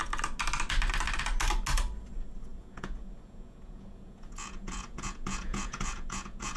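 Computer keyboard typing: a quick flurry of key clicks for about two seconds, a single click after a pause, then a steady run of key clicks at about three a second near the end.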